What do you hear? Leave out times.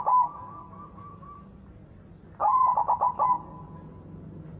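White zebra dove (perkutut) singing.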